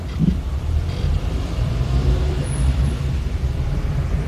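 A car's engine and tyres droning low and steady, heard from inside the cabin while driving slowly, with a couple of light clicks near the end.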